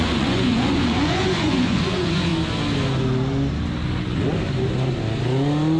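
Several sport motorcycle engines running and revving together as a group of bikes pulls away, their pitches rising and falling over one another.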